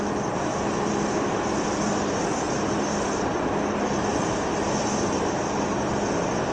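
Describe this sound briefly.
Jet engines of a taxiing Boeing 747-8 Freighter, four GE GEnx engines at low taxi thrust.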